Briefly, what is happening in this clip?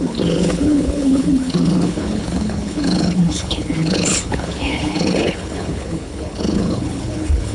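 Siamese mother cat purring steadily while being stroked.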